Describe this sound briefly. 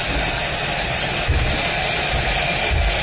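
Liquid nitrogen poured from a flask into a copper LN2 pot and boiling off with a steady hiss and sizzle that grows slowly louder as the pot is cooled toward full pot.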